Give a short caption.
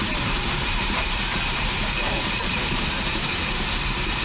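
Steady hiss of steam escaping from a row of parked steam traction engines and steam rollers that are standing in steam.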